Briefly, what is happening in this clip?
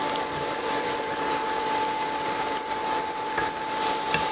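Diced onions sizzling in a nonstick frying pan on an induction cooktop, with a steady high whine underneath.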